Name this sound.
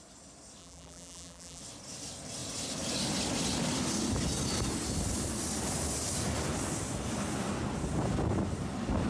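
freight train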